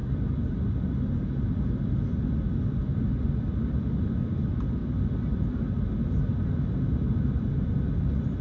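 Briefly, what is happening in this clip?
Steady cabin noise inside a Boeing 737-800 on descent: a deep, even rumble of airflow and its CFM56-7B turbofan engines, heard from a window seat by the wing, with a few faint steady tones above it.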